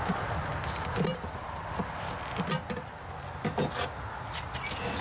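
Metal hive tool prying and knocking at a feeder can stuck in a wooden bee package box: several sharp clicks and knocks, the loudest about a second in.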